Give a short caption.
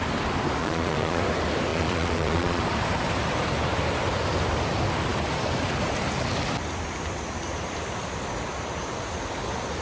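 Water of a small rocky forest stream rushing over a cascade of boulders in a steady rush.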